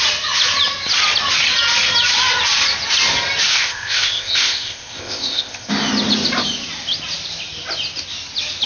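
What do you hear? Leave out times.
Birds chirping steadily, a dense run of short, high chirps that each fall in pitch, over the scratching of a spoon scraping flesh from a green coconut shell.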